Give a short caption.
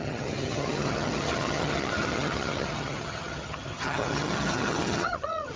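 Small Gulf of Mexico waves breaking and washing up over the sand in the shallows.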